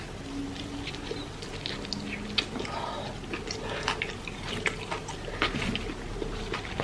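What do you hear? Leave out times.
Close-miked eating of crispy fried chicken: irregular crunching and chewing, with the crisp coating crackling as pieces are pulled apart by hand.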